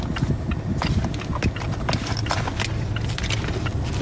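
Low, steady hum of a car's idling engine inside the cabin, with scattered small clicks and knocks as items are handled while the driver's licence and papers are fetched.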